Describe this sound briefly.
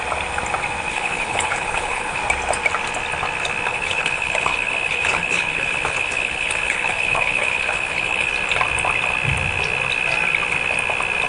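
Water from a small DC motor pump running through a plastic tube and splashing back into a plastic bottle: a steady trickling and bubbling with many small drips, over a steady high whine.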